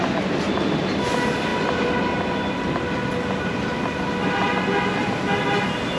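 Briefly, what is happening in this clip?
Busy city street ambience.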